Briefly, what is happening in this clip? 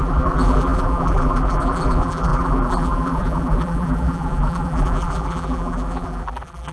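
Wind rush and tyre noise from a Black Tea Bonfire X electric motorcycle riding at around 30 km/h, under a faint electric motor whine whose pitch drifts up and down with speed.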